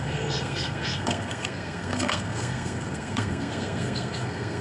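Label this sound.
painting tools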